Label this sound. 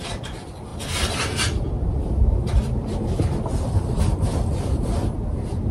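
snow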